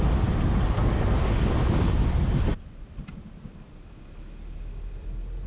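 Loud, steady rush of wind and air noise on a flying drone's camera microphone. It cuts off abruptly about two and a half seconds in, leaving a much quieter low rumble.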